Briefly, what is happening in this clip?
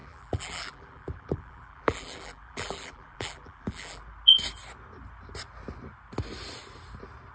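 Metal spoon digging and pressing into a plate of cornstarch: about eight short, separate crunchy scrapes.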